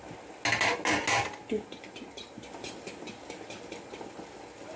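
Metal-rimmed pot lid set back down on a cooking pot: a quick run of metal clinks about a second in, then quiet.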